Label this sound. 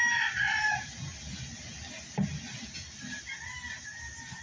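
rooster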